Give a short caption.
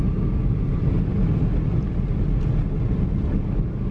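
Steady engine and road rumble heard from inside a moving car.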